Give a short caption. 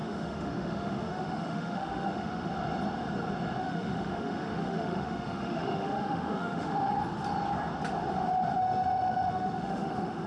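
Busan Metro Line 3 train running at speed, heard from inside the car.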